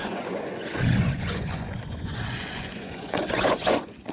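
RC monster truck driving hard across loose dirt, its drivetrain running with tyres scrabbling. There is a louder low rumble about a second in, and sharper knocks near the end as it climbs onto a ramp.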